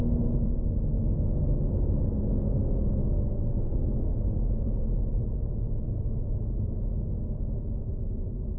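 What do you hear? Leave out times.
Kia Stinger GT's 3.3-litre twin-turbo V6 under full acceleration, heard from inside the cabin.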